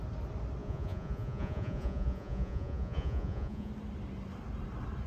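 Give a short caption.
A train in motion: a steady low rumble with faint, thin squealing tones from the wheels on the rails.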